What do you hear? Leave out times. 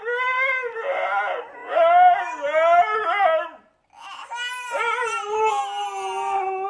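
Siberian husky "talking": a run of short yowls that swoop up and down in pitch.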